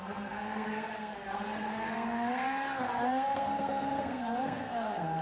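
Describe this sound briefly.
Rally car engine revving hard as it accelerates toward and past.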